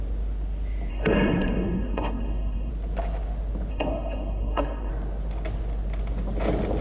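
Knocks and taps inside a wooden nest box with a gravel floor, made by a peregrine falcon chick moving and flapping right beside the microphone. One loud, sharp knock comes about a second in, then a few softer taps.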